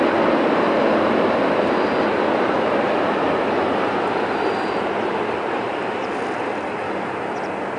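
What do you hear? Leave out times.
A Tohoku Shinkansen high-speed train passing at speed over a viaduct some distance off.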